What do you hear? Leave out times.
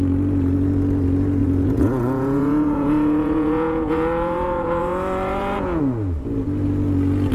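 Honda Hornet 600's inline-four engine running through a stainless steel exhaust under hard riding.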